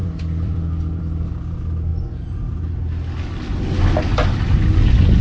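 An engine running at a steady speed with a low hum. About three and a half seconds in it grows louder and rougher, and two sharp clicks are heard.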